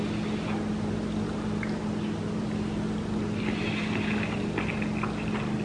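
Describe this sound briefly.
A steady low electrical or appliance hum.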